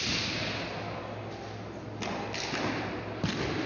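Kendo sparring: bamboo shinai clacking together and feet stamping on a wooden gym floor, a string of sharp knocks with one loud sharp hit a little under three and a half seconds in.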